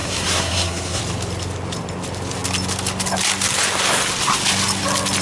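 Dry fallen leaves crunching and rustling underfoot in quick irregular bursts that pick up about halfway through, over a steady low hum.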